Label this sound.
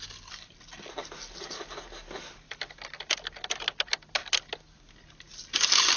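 paper carton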